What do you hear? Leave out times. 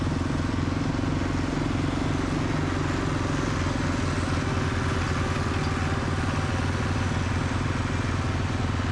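Allis-Chalmers 200 tractor's diesel engine running steadily under load as it drives a New Idea square baler.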